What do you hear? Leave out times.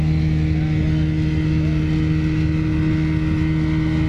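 Speedboat engine running at a steady cruising drone, heard from aboard the moving boat.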